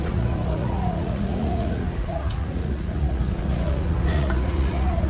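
Steady, high-pitched insect chorus, a continuous shrill drone typical of crickets, with a faint low hum beneath.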